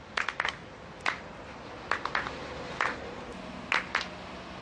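Hand claps from a small group of people: about a dozen sharp, single claps at an uneven beat, some in quick pairs and threes.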